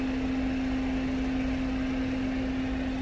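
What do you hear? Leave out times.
Steady mechanical hum with one constant low tone over a noisy background.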